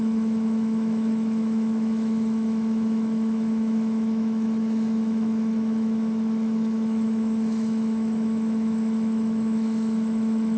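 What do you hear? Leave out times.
A steady machine hum at one fixed pitch with overtones and a faint high whistle, from the CNC-converted milling machine's motor and electrics.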